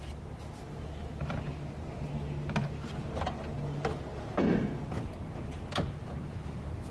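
Handbrake lever and engine-cover parts being handled and set in place: scattered metal clicks and knocks, the loudest about four and a half seconds in.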